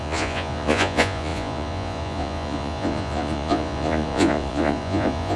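Footsteps on concrete, then the rubber primer bulb on a Tecumseh lawnmower engine pressed over and over, about three presses a second, priming fuel into the carburettor for a start.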